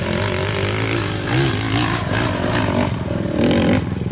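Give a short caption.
Dirt bike engine revving under load as it climbs a steep dirt hill, its pitch rising and falling several times as the throttle is worked.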